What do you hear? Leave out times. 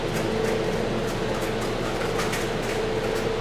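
Steady hum of a room fan or air conditioner running, with a persistent tone in it and faint, irregular light clicks scattered over it.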